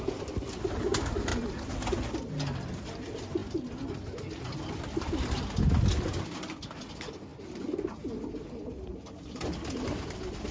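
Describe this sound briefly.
A loft full of racing pigeons cooing together in a steady, overlapping murmur.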